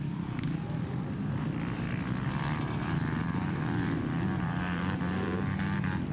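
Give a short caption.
Dirt bike engines running under throttle as riders pass, the engine note rising and falling as the throttle is opened and eased.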